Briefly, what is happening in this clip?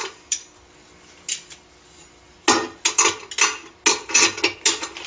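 Ratchet wrench tightening the bolts of a metal motor-mount bracket on a boat's jack plate, clicking in short runs.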